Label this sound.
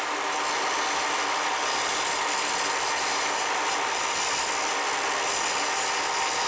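angle grinder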